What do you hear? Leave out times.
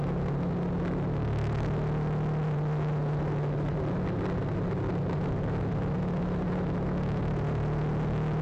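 Motorcycle engine running steadily at road speed under a constant rush of wind and road noise, heard from the bike itself.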